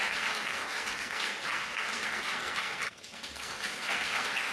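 Audience applauding, a dense patter of many hands clapping, with a brief dip about three seconds in.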